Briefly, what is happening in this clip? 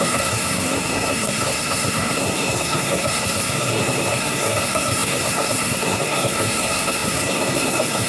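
Small electric motor and drill-chuck drive of a home-built electrified gramophone running steadily, spinning the turntable at about 78 rpm, with a steady hum of several tones.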